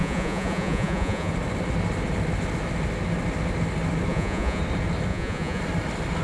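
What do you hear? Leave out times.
Van driving along a road, heard from inside the cab.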